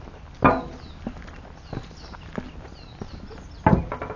Tallinn, Kopli, Maleva, trackbed
tallinn, kopli, walk along an unused track, on concrete covers over manhole
Tallinn, Estonia